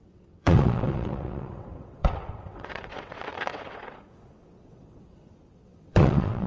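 Japanese aerial firework shells bursting: a loud boom about half a second in that fades away in echoes, a sharper bang about two seconds in followed by a second or so of crackling, and another loud boom near the end that again fades slowly.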